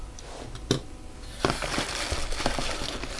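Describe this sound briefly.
Packaging being handled.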